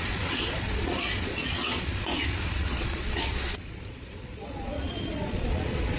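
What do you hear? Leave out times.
Vegetables sizzling in a large black wok while a spatula stirs and scrapes against the pan.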